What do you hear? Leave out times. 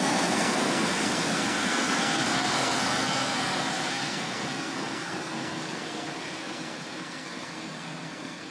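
A Class 153 diesel multiple unit and its Cummins diesel engine pulling away from the platform.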